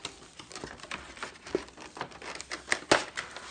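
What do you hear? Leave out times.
Cardboard collector box and its clear plastic tray being opened and handled.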